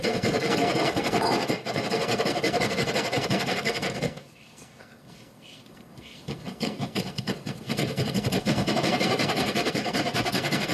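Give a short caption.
Wood being abraded, a tool rubbing and scraping against the wood in spells of rapid strokes with short pauses between them.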